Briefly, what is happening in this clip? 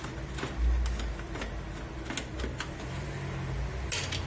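Scattered clicks and knocks of hands handling a wire and parts in a car's engine bay.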